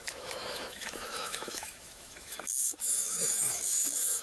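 Hooked fish splashing and thrashing at the surface of a pond, a hissing splash starting about two and a half seconds in and lasting nearly two seconds, with small clicks and rustles of handling before it.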